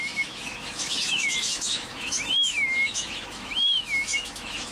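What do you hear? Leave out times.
Caged parrots calling.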